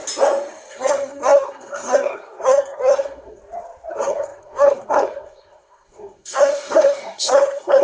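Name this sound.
dog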